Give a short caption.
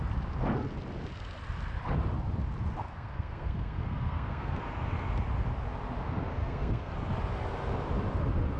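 Wind buffeting the microphone of a moving bicycle.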